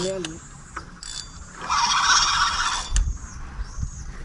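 Fishing reel being cranked in spells, its gears whirring, as a hooked fish is reeled in on a bent rod. Two knocks come a little past halfway.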